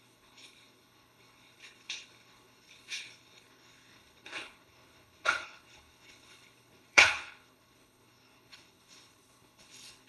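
3D-printed plastic lens hood being fitted onto a telephoto lens's bayonet mount: a series of light knocks and clicks growing louder, then a sharp clack about seven seconds in as the hood seats and locks.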